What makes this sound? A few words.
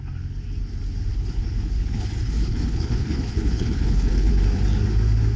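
scooter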